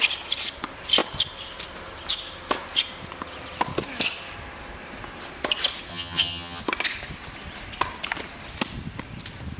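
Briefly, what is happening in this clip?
Tennis rally on a hard court: sharp racket strikes on the ball and ball bounces at uneven intervals.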